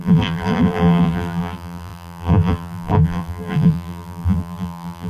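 Handling noise from a helmet-mounted action camera as the helmet is taken off and turned over: rubbing and scraping against the microphone, with sharp knocks about two, two and a half and three and a half seconds in.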